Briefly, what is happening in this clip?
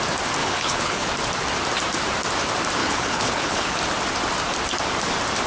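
Steady rain falling, with many scattered sharp ticks of single drops striking close by.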